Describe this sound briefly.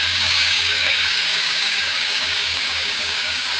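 Eggs frying in hot oil in a wok.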